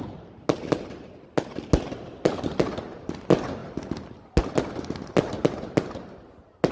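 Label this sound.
firework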